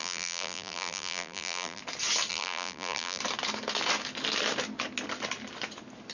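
Foil booster pack wrapper being torn open and crinkled by hand, a dense run of crinkling that thins out and fades about five and a half seconds in.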